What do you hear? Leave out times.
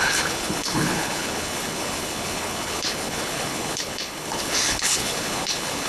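A run of short, sharp plastic clicks, about eight spread irregularly, from the power buttons of two small Aomais Bluetooth speakers being pressed and the speakers handled, over a steady low hiss; the speakers give no power-on sound, as if their batteries are flat.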